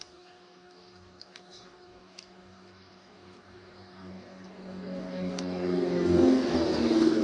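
A motor vehicle engine running close by, growing louder from about halfway through and loudest near the end as it passes. A couple of light hand claps sound just at the start.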